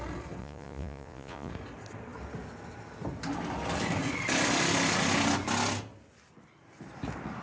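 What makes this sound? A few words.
air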